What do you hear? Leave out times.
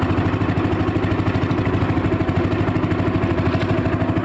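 Engine of a motorized outrigger fishing boat (bangka) running steadily under way, with a fast, even pulse.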